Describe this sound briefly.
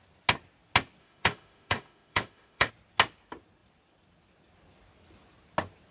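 Hammer striking a wooden frame.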